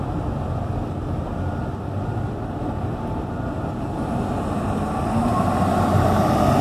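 Road traffic noise: a pickup truck driving past close by, its tyre and engine sound growing louder over the last few seconds as it passes.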